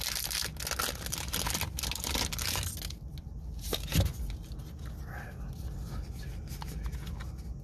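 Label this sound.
booster pack wrapper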